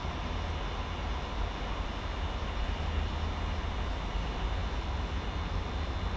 Rijeka, Croatia, Railway Station - Maneuver Locomotive
23 July 2008